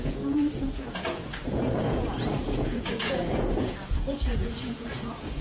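Indistinct voices talking quietly in a room in short patches, with a few faint clicks.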